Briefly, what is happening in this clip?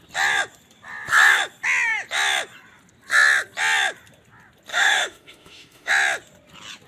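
House crows cawing over and over, a dozen or so harsh caws in short groups.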